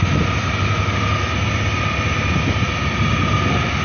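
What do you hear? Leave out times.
Steady diesel machinery drone with a constant low hum and a few held higher tones.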